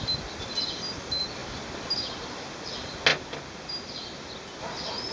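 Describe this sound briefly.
Small birds chirping in short, high notes throughout, over soft cloth-on-glass wiping.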